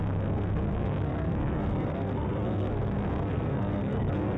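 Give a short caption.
Seaplane's propeller engine running steadily at take-off power, heard from inside the cabin: a loud, even drone with a low hum.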